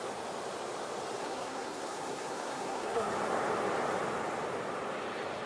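Ocean surf: a steady wash of breaking waves that swells a little about halfway through and then eases off.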